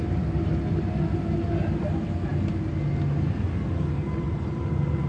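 Tour boat's engine running steadily: a low drone with a constant hum layered over it.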